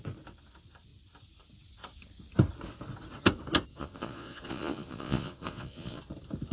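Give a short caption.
Plastic upper dash trim panel of a Cadillac STS being pried loose with a trim tool: scraping and rubbing of plastic on plastic, with a few sharp clicks as retaining clips pop free.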